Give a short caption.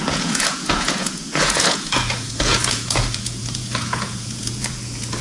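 Bagel halves toasting in butter in a stainless-steel skillet: a light sizzle under repeated scrapes and taps of a spatula pressing and moving them against the pan.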